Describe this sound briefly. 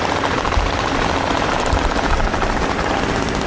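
A helicopter's rotor beating, mixed with rapid blank gunfire and dull low booms from mock-battle pyrotechnics.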